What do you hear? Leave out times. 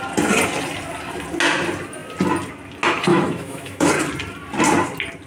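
A ladle stirring chicken curry in an aluminium kadai, knocking and scraping against the pan many times at an uneven pace, over the sizzle and bubbling of the cooking gravy.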